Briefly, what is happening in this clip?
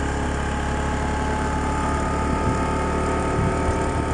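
Motor vehicle engine running steadily while riding along a wet road, with tyre and road noise.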